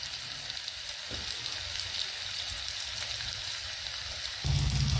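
Egg frying in a coconut shell over a gas flame: a steady sizzle with faint crackles. A low steady hum joins near the end.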